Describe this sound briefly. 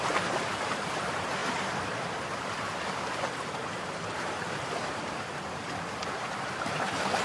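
Rushing floodwater.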